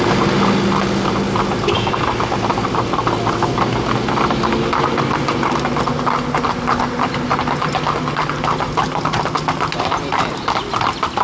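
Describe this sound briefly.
Hooves of a team of carriage horses clip-clopping on an asphalt road.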